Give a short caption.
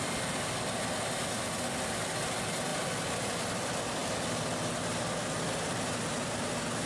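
A large engine running steadily under a broad rushing hiss.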